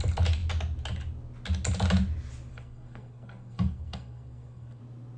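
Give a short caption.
Computer keyboard typing in two quick bursts, a short password typed into two fields one after the other.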